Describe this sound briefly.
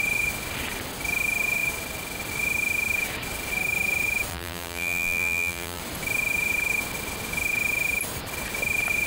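A night insect chirping.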